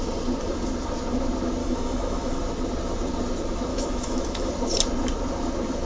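Soft scratching of colouring strokes on watercolour paper over a low room hum, with a couple of slightly louder strokes about four and five seconds in.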